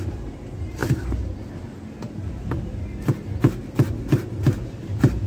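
Chef's knife chopping a carrot on a cutting board: two separate knocks, then steady chopping at about three strokes a second from about halfway in.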